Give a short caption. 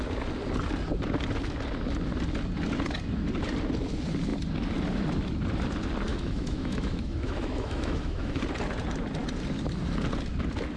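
Mountain bike riding fast down a rocky dirt trail, heard through a GoPro action camera's microphone: steady wind rumble with frequent clicks, knocks and rattles from the tyres and bike over rocks and roots.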